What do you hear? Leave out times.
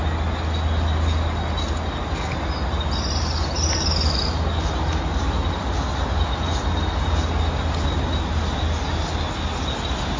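Outdoor city-park ambience: a steady low rumble of distant traffic under a constant high insect drone.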